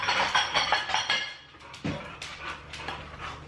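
Ceramic dishes clattering in a cupboard as a bowl is pulled out, a rattling run of knocks and ringing for over a second, then one sharper knock about one and a half seconds in.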